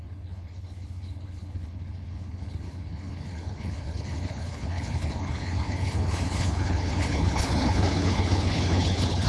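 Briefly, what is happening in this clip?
Norfolk Southern freight train passing.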